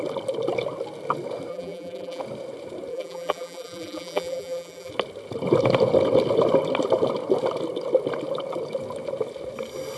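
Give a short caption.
Scuba diver breathing through a regulator underwater.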